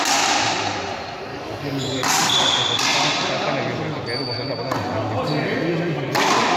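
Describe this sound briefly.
Frontenis rally.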